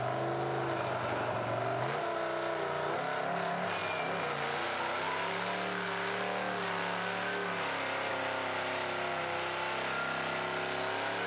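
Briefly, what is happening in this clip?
Modified Massey-Harris 30 tractor engine, rated at 485 hp, running hard under load while pulling the sled.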